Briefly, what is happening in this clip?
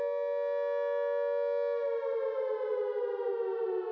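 A siren-like wail: a loud, held tone of several pitches sounding together.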